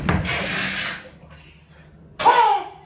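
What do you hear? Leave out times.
A man imitating dinosaur calls with his voice.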